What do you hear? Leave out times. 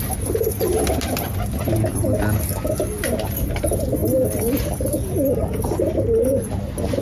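A flock of domestic pigeons cooing, many overlapping calls at once.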